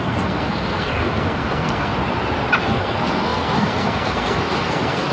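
Steady rushing hiss with faint, thin high peeps of nestlings begging in the nest, and one sharp click about two and a half seconds in.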